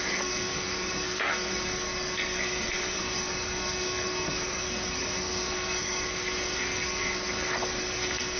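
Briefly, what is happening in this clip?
Steady electrical mains hum with a faint hiss under it, broken now and then by short sharp clicks.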